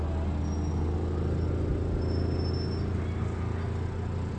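An engine running steadily off-screen, a low even rumble, with two faint high whistles over it.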